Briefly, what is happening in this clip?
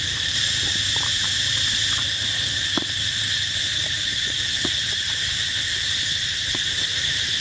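Steady, high-pitched insect chorus that does not let up, with a few faint ticks and taps now and then.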